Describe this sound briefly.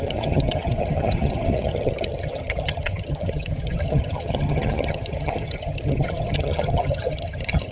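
Water sloshing and bubbling, heard underwater through a GoPro's waterproof housing while snorkeling, with many small scattered clicks.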